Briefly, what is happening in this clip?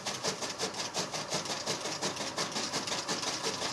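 Rabbits chewing fresh green stalks: a fast, steady crunching that goes on without a break.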